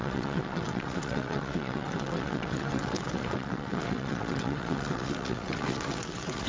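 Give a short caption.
Fishing boat's engine running steadily, under a dense crackling patter of small wet clicks from a netful of ribbonfish flapping and sliding on the deck as the net is opened.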